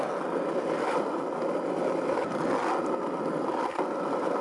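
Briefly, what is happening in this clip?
Skateboard wheels rolling on asphalt.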